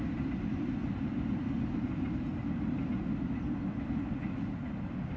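Passenger train running past in the distance: a steady low rumble.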